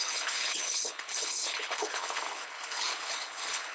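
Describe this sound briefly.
Pickup truck rear axle on its wheels being pushed and steered across concrete, giving many scattered metallic clinks and knocks.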